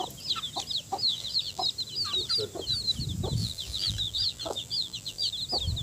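Chickens calling: a steady stream of quick, high peeping chirps, several a second, with short lower clucking calls among them and a couple of dull low bumps.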